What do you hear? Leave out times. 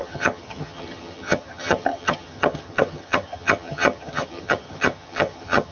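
A slick, a wide long-handled chisel, paring wood from the shoulder of a joist pocket in a log, cleaning it down to the scored line.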